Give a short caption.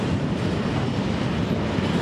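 Loaded container freight wagons passing close by: a steady rumble and clatter of wagon wheels over the rail joints.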